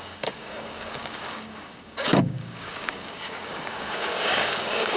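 Handling noises in a car's rear cabin: a short click, then one heavy thump just after two seconds in, then rustling of movement near the end.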